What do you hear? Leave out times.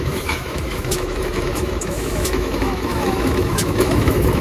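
Metal shopping cart rolling over asphalt: a steady rumble from its wheels, with light rattles scattered through it.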